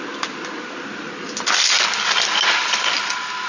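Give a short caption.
Glass bottles being set down by hand on a groundsheet.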